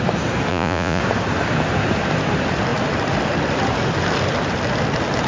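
Steady background noise of a busy terminal hall: an even rumble and hiss with faint scattered clicks.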